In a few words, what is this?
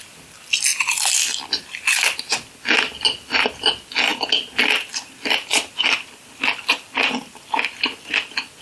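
chewing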